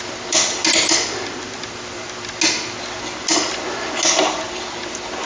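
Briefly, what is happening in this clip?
Sharp mechanical clicks at irregular intervals, some in quick clusters, from the ferrofluid sculpture's magnet mechanism, over a faint steady hum.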